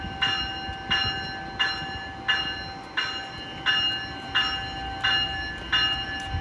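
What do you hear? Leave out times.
Amtrak Siemens ACS-64 electric locomotive pulling out of a station.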